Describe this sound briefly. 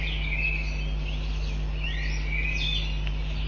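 Birds chirping and singing, many short high notes overlapping without a break, over a steady low electrical hum.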